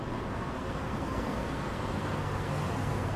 Williamsburg Bridge Bicycle Path, Brooklyn, NY, USA - Williamsburg Bridge - Traffic, Radio and Bikes
Williamsburg Bridge Bicycle Path
Sounds of transit and people crossing the bridge by bike.
NYC, New York, USA, 9 August 2019